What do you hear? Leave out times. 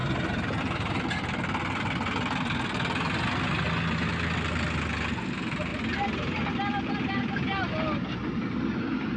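Sonalika DI 740 III tractor's diesel engine working hard under load in soft soil, pushed up in two louder stretches.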